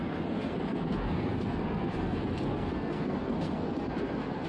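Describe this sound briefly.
Wagon loaded with seashells being pulled over sand: a steady rattling clatter of shells jingling against one another in the wagon.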